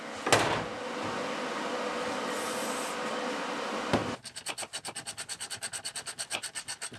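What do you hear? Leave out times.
Metal hand tools working on a vehicle axle and bearing housing.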